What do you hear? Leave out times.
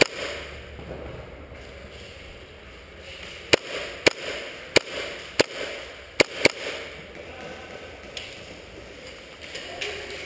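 Airsoft guns firing single shots: about nine sharp cracks echoing in a large empty hall.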